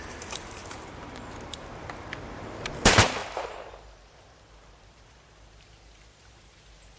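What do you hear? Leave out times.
Scattered small clicks and rustles.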